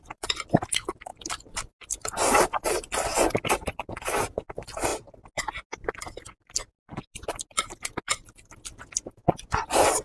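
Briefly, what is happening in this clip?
Close-miked slurping of spicy instant noodles.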